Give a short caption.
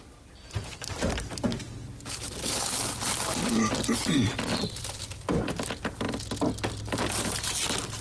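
Insulated portable air-conditioner exhaust hose, wrapped in foil and bubble wrap, crinkling and rustling as it is handled and fitted into place, with scattered knocks and taps. A low steady hum runs underneath.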